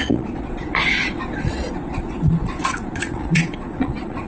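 A metal spoon clinking and scraping against a glass bowl of panipuri water in a few short sharp strikes, with a brief crackle about half a second in and more clicks near the end as a crisp puri shell is cracked open by hand.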